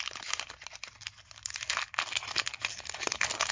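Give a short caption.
Foil wrapper of a Pokémon TCG Unified Minds booster pack crinkling and tearing as it is handled and opened by hand, a dense run of crackles.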